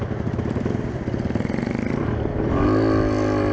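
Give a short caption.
Peugeot Speedfight 100 scooter with a tuned two-stroke racing engine, heard from on board as it rides. Its engine note climbs in pitch and drops back through repeated accelerations.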